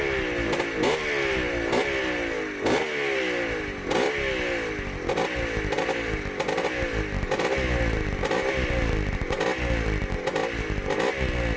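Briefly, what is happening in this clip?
Greeves Challenger's single-cylinder two-stroke engine starts abruptly and is revved over and over in quick throttle blips. The pitch climbs and drops back with each blip.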